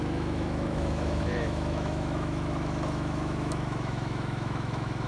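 Small motorbike engine running steadily while riding along a mountain road, its low hum holding one pitch.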